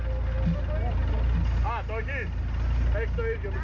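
Deep, steady bass rumble from a car audio system's subwoofers played loud, with people's voices calling out over it.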